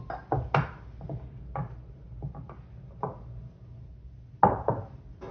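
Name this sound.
cooking spray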